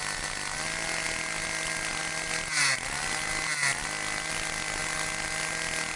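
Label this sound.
brush cutter engine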